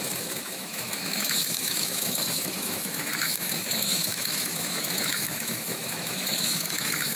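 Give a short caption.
Four HO slot cars lapping an oval track at about half throttle: the buzz of their small electric motors and the rattle of the cars in the plastic track slots, swelling and fading as cars pass close by.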